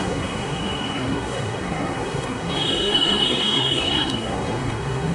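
Steady rumble of vehicle noise, with a high-pitched squeal from about the middle that lasts a second and a half.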